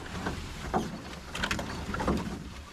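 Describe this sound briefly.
Footsteps and rustling along a forest portage trail under a canoe carried overhead, with irregular snaps and scrapes of twigs and brush.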